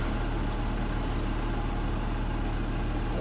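A car engine idling steadily, an even low hum heard from inside the stopped car's cabin.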